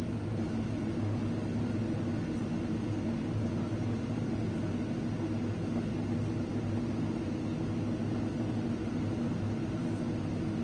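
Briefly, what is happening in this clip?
In-cabin noise of a Boeing 777-300ER climbing out, its General Electric GE90-115B turbofans running with airflow over the fuselage: a loud, steady low drone that does not change.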